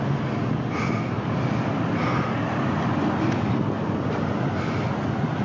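Steady road traffic noise at a busy intersection, a continuous rumble of passing vehicles.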